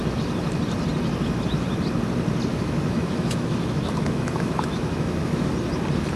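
A steady low rumble, like a distant engine, with a few faint clicks.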